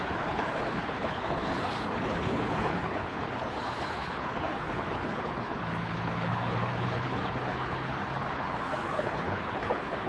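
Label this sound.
tram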